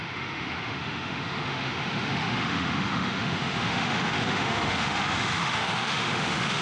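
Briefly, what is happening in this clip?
Boeing 737-200's Pratt & Whitney JT8D jet engines at takeoff thrust during the takeoff roll and climb-out.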